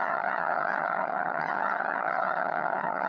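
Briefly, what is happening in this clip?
A large flock of snow geese calling: a dense, continuous chorus of many overlapping honks at a steady level.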